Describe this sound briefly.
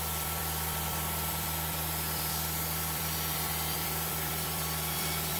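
Portable bandsaw sawmill's diesel engine running steadily while the band blade, which has some dullness, saws lengthwise through a cedar log.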